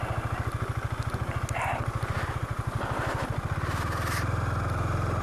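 The single-cylinder engine of a KTM Duke 250 motorcycle runs at low, steady revs, a rapid even putter with no revving, as the bike is eased slowly over black ice.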